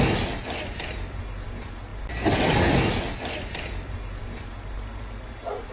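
Delivery step van running as it drives off across a yard, a steady low engine rumble under a noisy wash that swells louder twice, at the start and about two and a half seconds in.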